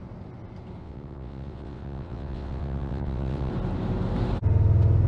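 Pickup truck on the move: engine and road noise growing steadily louder as it gathers speed. Near the end the sound jumps suddenly to a louder, steady low engine drone.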